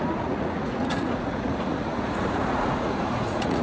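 Steady rainy café ambience: a continuous wash of rain noise with a couple of short, sharp clicks, about half a second in and again near the end.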